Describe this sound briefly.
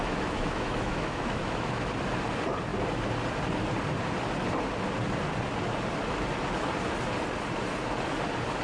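Steady rain falling: an even, unbroken hiss of rainfall.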